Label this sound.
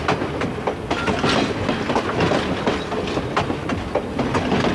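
steam train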